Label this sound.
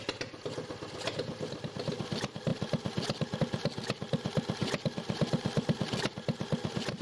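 engine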